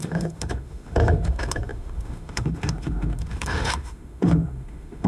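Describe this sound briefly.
Steel tools clicking and clinking irregularly against the EGR tube nut on the exhaust manifold as a wrench is fitted on it and levered with a pry bar to break the nut loose.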